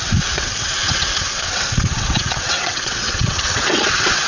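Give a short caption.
Greens sizzling in a wok over an open wood fire as they are stirred in with a stick.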